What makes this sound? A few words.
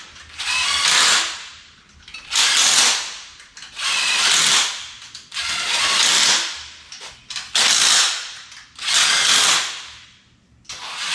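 drill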